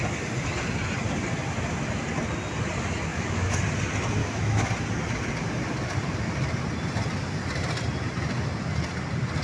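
KAI CC201 diesel-electric locomotive running as it hauls a train of fuel tank wagons past, a steady low engine rumble.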